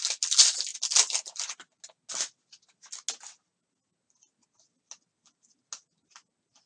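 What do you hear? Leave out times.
Foil wrapper of a Panini Mosaic basketball hobby pack torn open by hand.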